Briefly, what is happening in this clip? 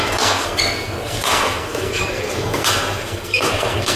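Badminton rackets striking a shuttlecock in a fast rally, a string of sharp irregular hits that echo in a large sports hall, with short squeaks of court shoes on the floor between them.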